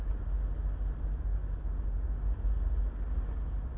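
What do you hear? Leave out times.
Car interior noise while driving: a steady low rumble of engine and road.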